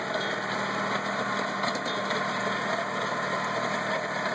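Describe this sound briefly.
Kubota B1700E compact tractor's diesel engine running steadily under load while the tractor pulls a rear grading blade through dirt.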